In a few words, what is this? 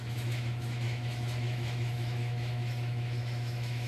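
garage door opener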